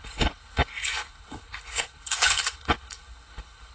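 A few soft clicks and rustles of small objects being handled and picked up, the loudest a pair of clicks about two and a half seconds in.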